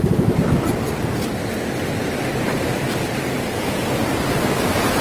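Outrigger fishing boat's engine running with a rapid pulse that eases off about half a second in, leaving the rush of breaking surf and churning water around the hull as the main sound, the engine still faintly putting underneath.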